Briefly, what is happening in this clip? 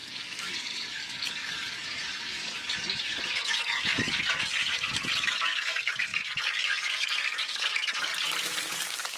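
Cooking oil poured into a large aluminium cooking pot, crackling and sizzling as it heats.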